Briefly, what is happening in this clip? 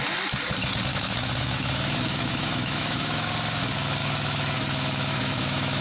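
Gravely walk-behind tractor's engine running while it drives a front-mounted rotary mower deck through grass.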